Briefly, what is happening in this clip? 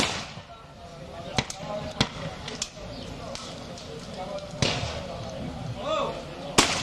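Shotguns firing at clay targets.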